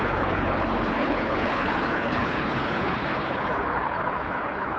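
Steady outdoor ambience of road traffic, an even rushing noise with no distinct events; the higher hiss eases a little about three and a half seconds in.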